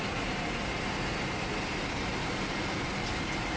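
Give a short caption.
Steady rushing cabin noise from a Boeing 777-300ER airliner's air-conditioning.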